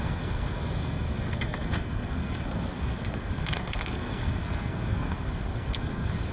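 Wind buffeting the microphone as a steady low rumble, with a few light clicks about one and a half, three and a half and five and a half seconds in.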